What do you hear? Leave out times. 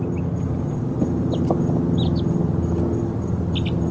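A brood of two-week-old chicks peeping, with rapid runs of short, high peeps from many birds at once over a low steady hum.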